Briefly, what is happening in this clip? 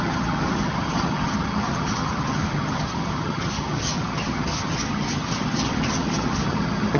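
Paintbrush strokes on bare wood.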